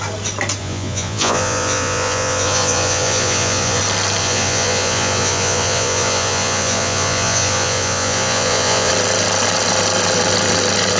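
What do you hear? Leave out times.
Philcraft Penny miniature engine running on air from the small USB-powered compressor built into its base: a steady mechanical whir with a rapid ratcheting clatter.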